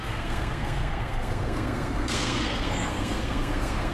Berlin, Wannsee, S-bahn - station hall ambience
Berlin, S-Bahn station Wannsee, Saturday afternoon, station hall echos and ambience
(Sony PCM D50, DPA4060)
6 December 2014, 13:30